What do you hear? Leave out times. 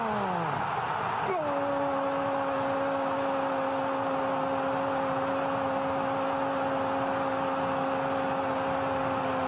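A TV football commentator's goal call.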